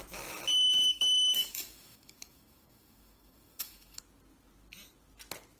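Pandora Multibrand 605 tester giving two short high beeps in quick succession, the sign that it has picked up and stored the signal from the car key remote being pressed. A few faint clicks follow.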